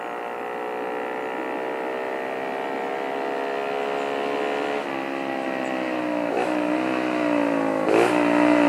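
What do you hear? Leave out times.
Sachs MadAss 50's small single-cylinder four-stroke engine, its stock exhaust running without the silencer can, coming closer and louder with its pitch climbing and dipping several times.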